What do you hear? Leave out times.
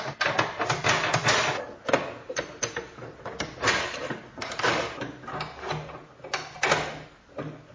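Restored old door lock being worked over and over: the bolt and latch sliding in and out with many clicks and scrapes in quick succession.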